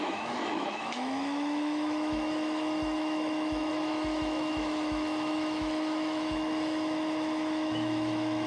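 Electric countertop blender running, blending a red fruit smoothie. The motor's pitch dips briefly about half a second in, then climbs back and holds steady until it falls off near the end.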